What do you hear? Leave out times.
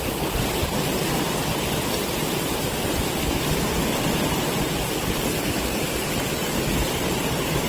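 Steady rush of flowing water in a shallow stream.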